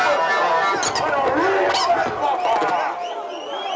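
Packed nightclub crowd shouting and talking over one another, with no one voice standing out. A couple of sharp clicks cut through, about one and two seconds in.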